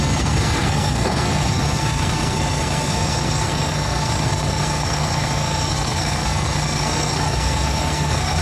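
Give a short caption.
Diesel engines idling with a faint steady high tone over them.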